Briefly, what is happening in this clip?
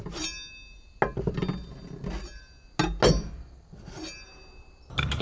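Kitchen knife cutting a red onion over a stainless steel plate.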